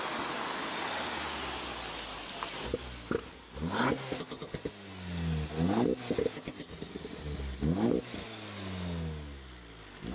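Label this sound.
car engine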